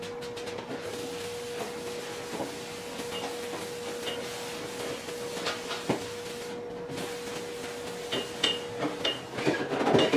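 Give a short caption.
Paper towel wiping and rubbing across a sanded bare-steel hood.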